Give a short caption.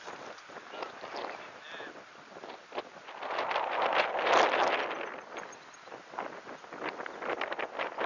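Footsteps crunching and brushing through dry grass and brush.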